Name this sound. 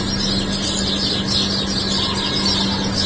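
birds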